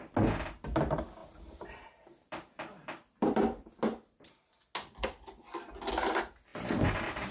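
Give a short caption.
Wooden bowls and a plate being set down on a wooden windowsill, with metal spoons and chopsticks handled: an irregular series of knocks and dish clatter.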